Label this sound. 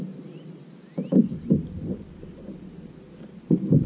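thumps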